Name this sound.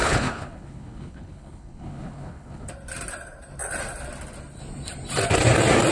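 impact driver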